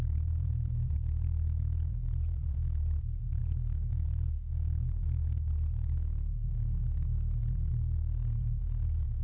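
Steady low rumble picked up by a GoPro in its waterproof housing, towed underwater on a downrigger cannonball while trolling, with an even drone held in the lowest notes.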